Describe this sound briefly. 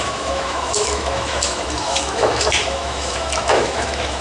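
Eating by hand: fingers mixing and squeezing rice with curry on steel plates, giving scattered soft, wet clicks and squishes.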